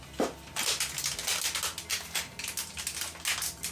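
Blind-box pin packaging being handled and opened: a sharp snap about half a second in, then a run of quick, irregular crinkles and crackles.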